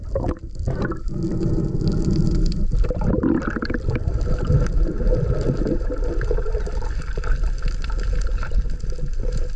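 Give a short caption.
Underwater camera audio: water moving and gurgling around the camera housing as a diver swims.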